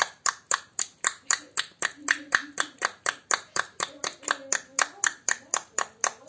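Tongue clicking in the 'horse' articulation exercise: the tongue is snapped off the roof of the mouth in a fast, even clatter of about five clicks a second, like hoofbeats.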